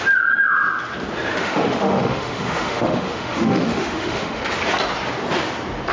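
Sheets of paper rustling and shuffling on a lectern as they are handled. Near the start there is a brief high tone that slides downward.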